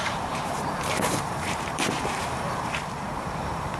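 A few sharp leather pops of a baseball smacking into a glove: one near the start, one a little after a second in, and a quick double about two seconds in.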